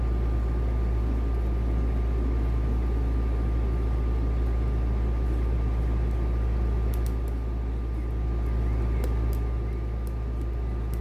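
A steady low hum with a faint thin whine over it. From about six and a half seconds in, a scatter of faint light ticks as a homemade short hook pick works the pins of a lock cylinder.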